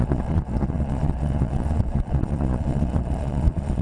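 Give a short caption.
Citycom scooter's single-cylinder engine running under way, heard with heavy wind rush buffeting the microphone.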